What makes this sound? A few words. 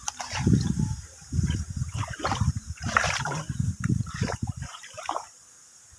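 water splashing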